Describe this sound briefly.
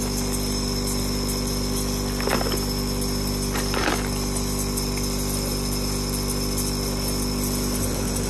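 Nebulizer air compressor running with a steady hum, with a few short knocks and clicks scattered through.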